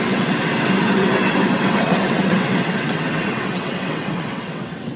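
Florida East Coast Railway freight cars rolling through a grade crossing: a steady rumble of steel wheels on rail, with a couple of light clacks, growing quieter near the end.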